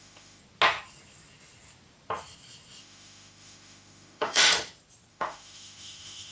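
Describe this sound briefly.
Oil pastel rubbing and scratching across paper in stretches of short strokes. Scattered sharp clicks and knocks come from the pastel sticks being handled.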